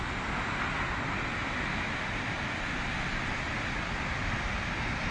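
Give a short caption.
Waterfall rushing in a steady, even roar with no rhythm.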